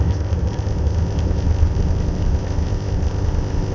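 Steady low rumble of a car cabin's background noise, with a faint hiss and no sudden sounds.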